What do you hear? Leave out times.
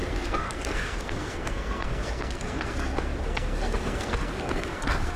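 Inline skates rolling and striding on asphalt, with a steady low rumble and scattered sharp clicks, and people's voices in the background.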